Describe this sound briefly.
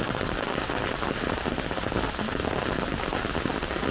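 Steady rain falling, with many close raindrops tapping irregularly over an even hiss.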